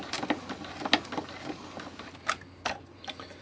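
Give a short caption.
Irregular light clicks and taps of hard plastic parts being handled on a 1993 Mattel McDonald's Happy Meal hamburger snack maker toy, as more of the sticky peanut-butter mixture is worked out of it.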